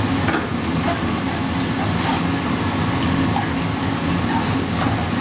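Steady mechanical hum of the kitchen, with light scattered clicks and scrapes from a metal utensil stirring and tossing spaghetti in a frying pan over a gas burner.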